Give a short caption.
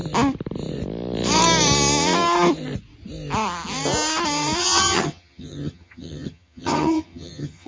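A young baby grunting and whining: several drawn-out strained vocal grunts.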